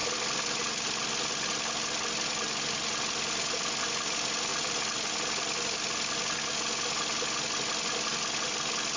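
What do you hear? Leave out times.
Steady mechanical running noise, an unchanging whir with a faint hum.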